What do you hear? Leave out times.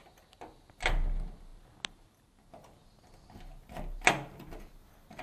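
A few separate clunks and sharp clicks from a door being handled.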